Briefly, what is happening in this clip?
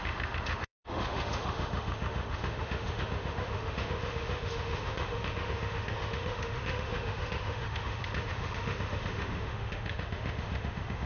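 1940 John Deere BR's two-cylinder all-fuel engine running with a steady, rapid exhaust beat as it works under load pulling a two-furrow trailed plough through the soil.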